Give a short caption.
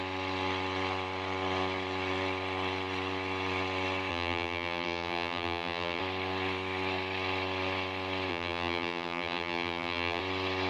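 Small outboard motor running steadily under way, its pitch holding even at cruising speed.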